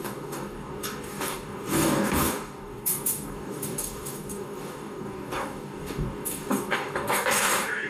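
Kitchen clatter: dishes and utensils knocked and set down on a counter, a string of sharp knocks with the loudest about two seconds in and another burst near the end.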